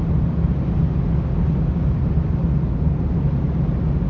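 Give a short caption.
Steady low rumble and hum of the car ferry Ōsado Maru's engines and machinery, heard on its open deck while the ship is under way.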